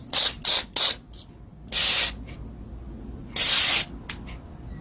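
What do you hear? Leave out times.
Aerosol cleaner sprayed onto disassembled brush-cutter carburetor parts to clean off built-up grime: a series of short hissing bursts, some in quick succession.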